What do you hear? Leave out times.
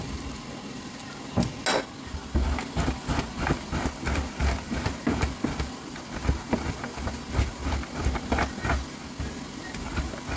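A block of cheese rubbed up and down a metal box grater resting on a plastic cutting board.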